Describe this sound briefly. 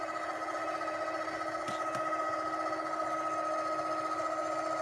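Litter-Robot Open Air self-cleaning litter box running its cleaning cycle: the drive motor hums steadily with a constant whine as the globe slowly rotates to sift the litter. A few light clicks sound now and then over the hum.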